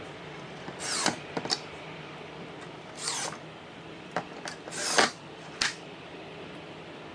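Cordless drill-driver driving wood screws through a folding-leg bracket into a wooden table apron, in three short bursts about two seconds apart, with a few sharp clicks between them.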